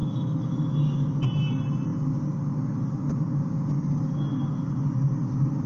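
A steady low background hum, with faint high thin tones coming and going and a few faint clicks.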